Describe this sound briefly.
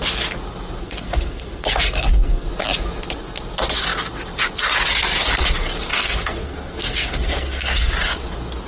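Glossy photobook pages being turned and handled by hand: papery swishes as pages turn, with many small clicks and taps of fingers and nails on the paper and cover.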